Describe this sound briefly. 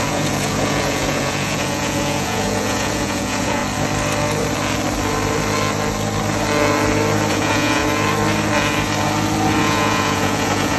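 String trimmer running steadily at speed as its spinning line edges grass along a concrete sidewalk.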